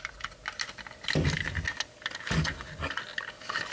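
Hard plastic parts of a transforming robot toy figure clicking and clattering as its backpack panels are handled and tabbed into place, with two louder clacks about one and a half and two and a half seconds in.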